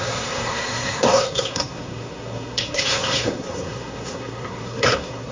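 Dishes being washed in a kitchen sink: a sharp clink of crockery about half a second in with a few smaller clatters after it, a short splash of water around two and a half seconds in, and another sharp clink near the end.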